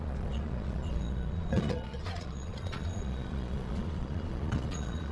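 Steady engine hum of street traffic, with a sharp clink about one and a half seconds in and a lighter one near the end, from bottles and steel vessels being handled at the stall.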